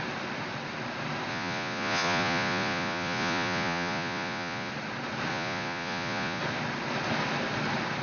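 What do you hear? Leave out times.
Steady low room noise.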